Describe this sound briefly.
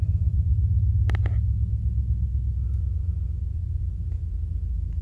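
Union Pacific freight train passing: a steady low rumble of wheels on rail.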